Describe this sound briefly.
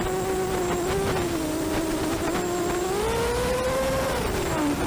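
Diatone ET200 quadcopter's 1806 brushless motors and 5045 propellers whining in flight, the pitch rising and falling with the throttle.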